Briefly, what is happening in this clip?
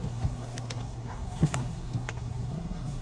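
Car engine idling, heard from inside the cabin as a steady low hum.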